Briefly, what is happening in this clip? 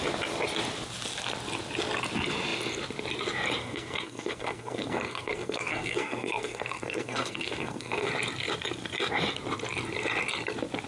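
A man chewing mouthfuls of a bacon cheese hot dog close to the microphone: a steady stream of wet smacks and small mouth clicks.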